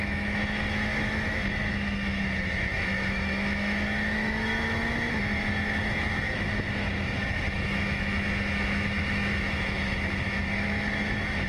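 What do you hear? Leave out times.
BMW S1000XR's inline-four engine running under way, recorded from a bike-mounted camera.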